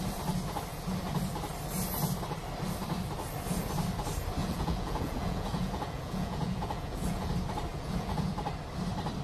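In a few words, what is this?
train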